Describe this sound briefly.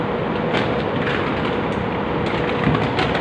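Steady indoor shop background noise, a low even hum and hiss with a few faint clicks and rustles.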